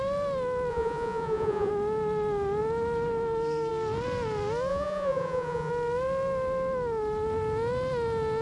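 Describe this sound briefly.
FPV racing quadcopter's motors and propellers whining steadily, the pitch constantly swooping up and down as the throttle changes while it chases the karts.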